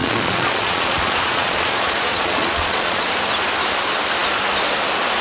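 Heavy rain falling steadily, an even hiss.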